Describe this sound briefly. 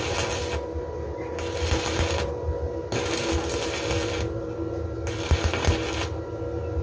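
Electric arc welding with a small inverter welder.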